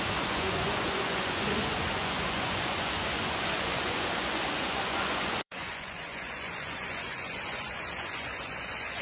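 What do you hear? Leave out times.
Floodwater rushing steadily as it gushes through the gaps of closed glass doors.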